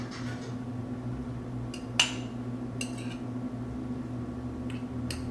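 A serving utensil scraping and knocking against a pot while scooping out boiled rice: a few sharp clinks, the loudest about one and a half seconds in. A steady low hum runs underneath.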